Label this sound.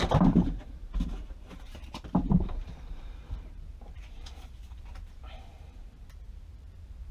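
heat gun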